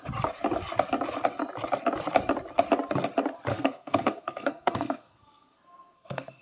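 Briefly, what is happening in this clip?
Wire whisk beating a runny honeycomb-cake batter by hand in a plastic bowl.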